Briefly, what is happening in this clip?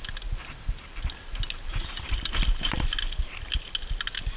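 Mountain bike rolling over a dirt forest trail: the bike and the handlebar camera mount rattle and knock with many sharp clicks over a low rumble.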